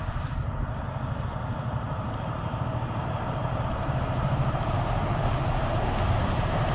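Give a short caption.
Fendt 939 tractor pulling a strip-till rig through corn stubble.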